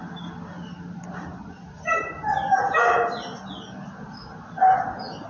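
Dog barking: a quick run of barks about two seconds in, then a single sharp bark near the end.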